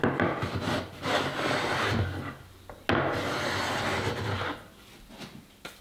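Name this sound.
hand plane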